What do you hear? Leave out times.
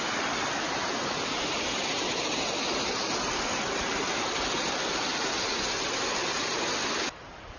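A large waterfall rushing.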